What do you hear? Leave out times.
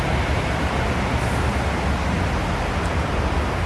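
Wind buffeting the camera microphone outdoors: a steady, rumbling noise, heaviest in the low end.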